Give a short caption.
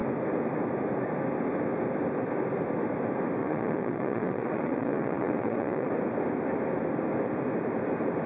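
Steady cabin noise inside an Airbus A320 climbing after takeoff: the jet engines at climb thrust and the rush of air past the fuselage, an even, unbroken drone.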